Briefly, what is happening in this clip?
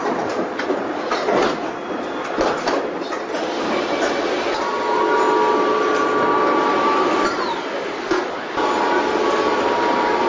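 Car assembly line machinery running.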